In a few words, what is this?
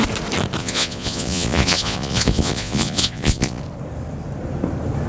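clicks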